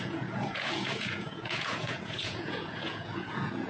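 A plastic vacuum-sealer bag crinkling as it is handled and set into the sealer, heard as a few faint, irregular crackles.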